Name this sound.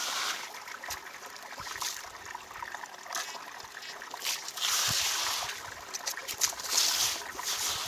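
river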